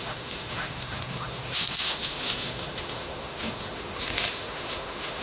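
Young puppies scuffling and playing in a gravel bed, with scattered small clicks and crunches and a busier patch about one and a half seconds in.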